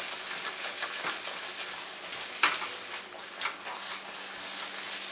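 Tomato and vegetable mixture sizzling in a nonstick wok while a flat spatula stirs and mashes it, with two sharper spatula knocks about two and a half and three and a half seconds in.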